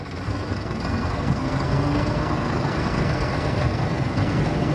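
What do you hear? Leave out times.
The AEC 9.6-litre six-cylinder diesel engine of a London RT double-decker bus, running steadily as the bus drives along.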